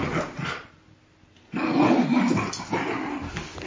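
Small dachshund (wiener dog) growling excitedly as it plays with a ball. The sound breaks off completely for under a second about a second in, then the growling carries on.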